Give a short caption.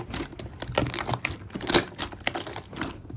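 Slime being pressed and squeezed, giving dense, sharp crackling and popping clicks.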